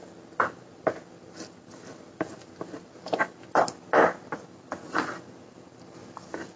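Spatula stirring a thick, cooking rava (semolina) mixture in a nonstick pan: short scraping strokes at an uneven pace, roughly one or two a second, the loudest about halfway through.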